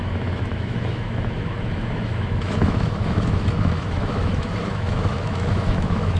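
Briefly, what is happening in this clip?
Steady low wind rumble on the microphone with tyre noise from a bicycle and child trailer rolling along a paved path.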